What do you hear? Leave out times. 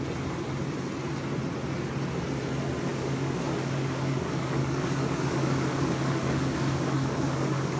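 Brush-roller ginger washing machine running steadily: a constant motor hum under the even churning noise of the rotating brush rollers and water spray working a load of ginger.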